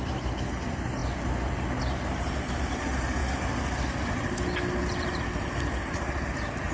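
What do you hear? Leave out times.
Motorcycle engine running at low speed as the bike weaves slowly through a cone course.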